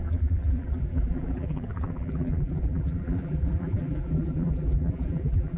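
Motorcycle engine running under way, with wind and road noise over the bike-mounted microphone; the engine note rises slightly in the second half.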